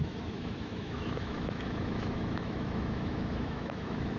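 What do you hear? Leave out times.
Steady low background of road traffic with cars idling, broken by a few faint sharp clicks.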